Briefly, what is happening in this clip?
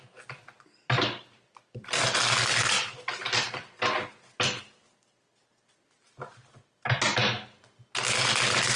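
A deck of tarot cards shuffled by hand: rapid rattling shuffles in about four bursts, with short pauses between them.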